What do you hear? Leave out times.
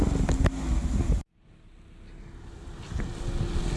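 A 2019 Suzuki Jimny's 1.5-litre four-cylinder petrol engine drives up close and on past.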